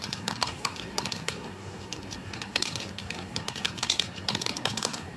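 Typing on a keyboard: quick, irregular key clicks coming in short bursts, faint, with a low steady electrical hum underneath.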